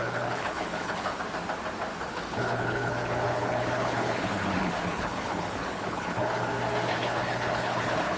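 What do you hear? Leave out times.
Panasonic NA-F65S7 top-load automatic washing machine agitating its load.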